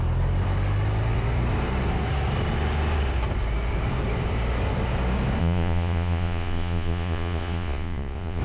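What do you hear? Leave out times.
Motorcycle pulling away.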